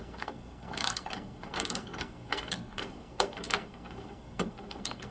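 Socket wrench ratchet clicking in short irregular runs as a lawn mower wheel bolt is tightened.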